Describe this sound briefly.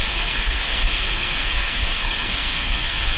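Steady rain falling on corrugated metal roofs, an even hiss.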